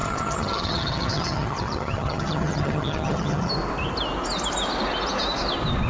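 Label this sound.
train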